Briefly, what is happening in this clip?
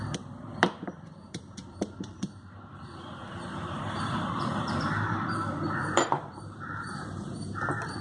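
A pestle pounding in a stone mortar.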